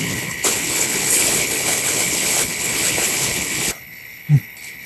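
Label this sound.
gas stove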